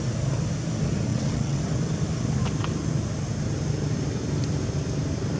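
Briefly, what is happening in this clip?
Steady outdoor background noise: a constant low rumble under a continuous high hiss, with a few faint brief clicks.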